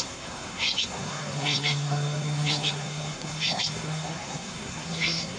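Short, high chirps from birds at a nest with feeding nestlings, mostly paired and repeating about once a second. A low steady hum runs underneath from about a second in.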